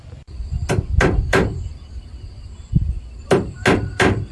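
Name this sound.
hammer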